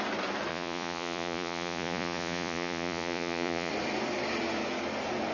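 MotoGP racing motorcycle engines running: a loud, steady wash of engine noise whose pitch drifts slowly up and down.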